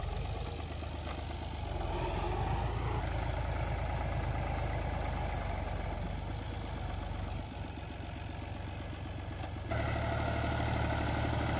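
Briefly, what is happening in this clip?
Fiat 480 tractor's three-cylinder diesel engine running steadily under load as it pushes soil with a front blade.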